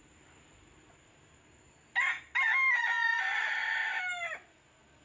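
A rooster crowing once, loud against a faint background: a short opening note, then a long held note of about two seconds whose pitch drops as it ends.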